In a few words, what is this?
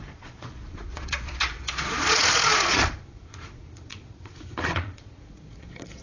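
kettle filling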